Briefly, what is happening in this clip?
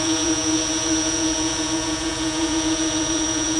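Parrot ANAFI quadcopter drone's propellers and motors hovering with a steady high-pitched whine.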